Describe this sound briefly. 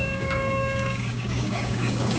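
Hydraulic elevator landing doors opening.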